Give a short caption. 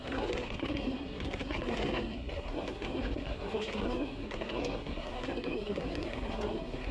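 Guerrilla Gravity MegaTrail mountain bike riding fast down a damp dirt singletrack: a steady rumble of knobby tyres rolling over the ground, with frequent rattles and knocks from the bike over bumps and roots.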